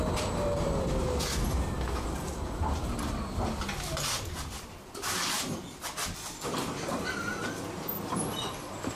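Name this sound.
tram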